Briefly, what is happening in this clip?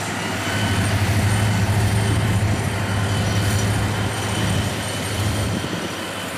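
Engine of a small homemade rice harvester running steadily under load as it drives through the rice, a continuous low drone that swells and eases slightly.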